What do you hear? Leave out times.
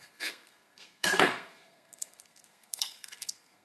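A kitchen knife cutting strips of pickled radish (danmuji) on a wooden cutting board, one stroke at a time. Later, eggs are cracked against a glass bowl and beaten with a wire whisk, a quick run of clicks against the glass.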